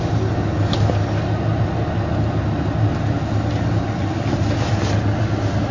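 Motorboat engine running steadily at low speed during a slow harbour manoeuvre, a steady low hum.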